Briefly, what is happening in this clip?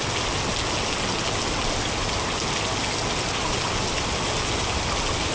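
Steady rain falling.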